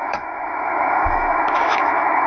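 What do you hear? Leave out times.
Kenwood TS-700SP transceiver's receiver putting out a steady rushing hiss from its speaker, cut off sharply above the voice band.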